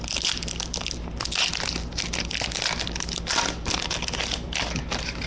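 Foil wrapper of a 2012 Panini Prizm football card pack crinkling and tearing as it is ripped open and handled, a steady run of irregular crackles.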